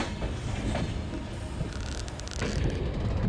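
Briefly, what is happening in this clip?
Passenger train running on the rails with a rapid clickety-clack of wheels over rail joints, over a low rumble.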